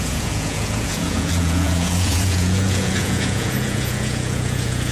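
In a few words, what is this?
vehicle engine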